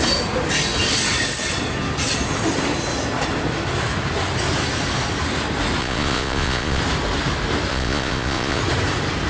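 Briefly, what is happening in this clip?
Freight cars rolling past: steel wheels running on the rails with a steady rumble and some wheel squeal.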